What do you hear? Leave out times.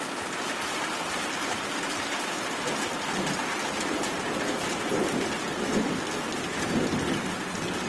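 Heavy rain pelting a glass patio table, a dense steady hiss of drops.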